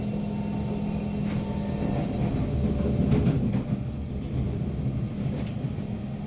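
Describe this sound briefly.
Inside a moving Kawasaki Heavy Industries C151 metro car: steady rumble of wheels on rail under the hum of its GTO-VVVF traction motors.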